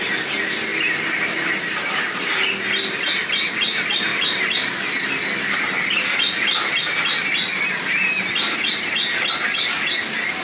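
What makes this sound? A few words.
insects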